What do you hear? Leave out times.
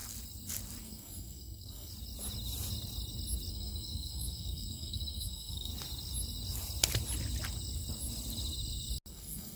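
Night insects chirping steadily in the waterside grass, a high, even trill with regular faint pulses over it. A low rumbling handling or movement noise and a few clicks grow stronger after about half way through.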